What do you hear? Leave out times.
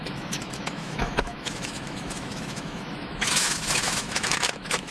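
Handling noises: small clicks, scrapes and rustles of a plastic wet-wipe packet and wrapper being worked at a wooden table.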